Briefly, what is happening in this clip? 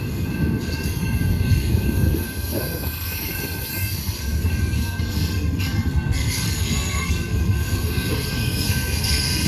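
Double-stack intermodal container cars rolling past on the rails: a heavy low rumble of wheels on track that swells and eases as the cars go by, with a thin steady high tone held over it.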